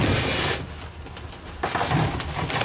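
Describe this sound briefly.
Wooden shipping crate being taken apart by hand: its panels scrape and rattle in two spells as they are worked loose and lifted away.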